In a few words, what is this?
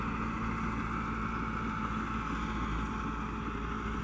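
bulldozer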